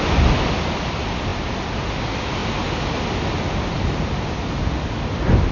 London Borough of Hackney, Greater London, UK - Storm 'St Jude', sycamores, gusts and a magpie
The biggest storm in London for years was named 'St Jude' - the patron saint of lost causes. This was recorded from my back window. Most of the sound is wind blowing through two high sycamore trees - some intense gusts followed by a minute or three of relative quiet was the pattern. Planes were still flying over into Heathrow and magpies seemed untroubled.
October 2013